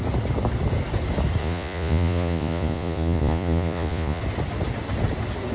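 Steam-hauled narrow-gauge train running, heard from a coach: a steady rumble of the wheels on the rails, with scattered short clicks.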